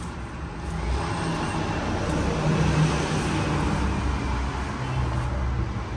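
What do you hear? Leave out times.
A motor vehicle engine running close by.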